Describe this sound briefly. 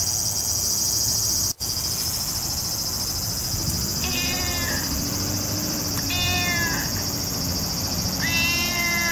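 Tabby cat meowing.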